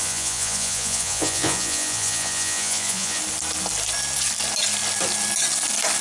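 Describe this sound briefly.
Chopped onion and tomato sizzling in oil in a pan while a metal spoon stirs them, clinking and scraping against the pan.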